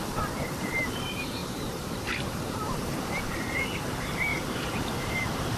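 Steady wash of ocean surf, with small birds chirping in short, high calls every second or so over it.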